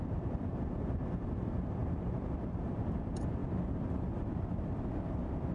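Steady cabin noise of an Airbus A350-1000 airliner in flight: an even, low rumble of its Rolls-Royce Trent XWB engines and airflow over the fuselage. A faint clink of cutlery on a plate comes about three seconds in.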